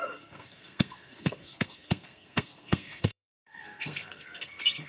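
A hand-held grinding stone knocking down onto garlic cloves on a woven bamboo mat, crushing them: about seven sharp knocks, two to three a second, that stop a little over three seconds in.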